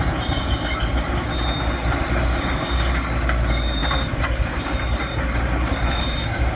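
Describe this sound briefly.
Diesel engines of earthmoving machines running.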